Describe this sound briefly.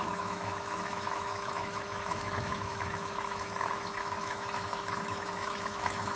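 A thin stream of running water pouring steadily into a plastic bird-bath basin.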